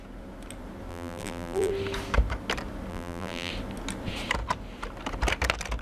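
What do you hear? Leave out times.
Typing on a computer keyboard.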